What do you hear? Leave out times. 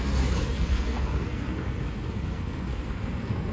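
Floodwater gurgling and swirling down a cleared storm drain grate in a whirlpool, the pooled street water draining freely now that the clog is gone.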